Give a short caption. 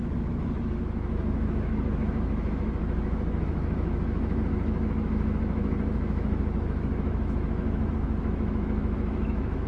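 Narrowboat's diesel engine running steadily while the boat is under way, a low, even running sound with a fast regular pulse.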